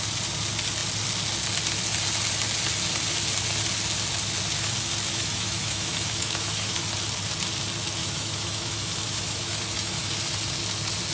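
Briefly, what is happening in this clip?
Cubes of beef steak sizzling steadily as they sear in a nonstick frying pan, with a steady low hum underneath.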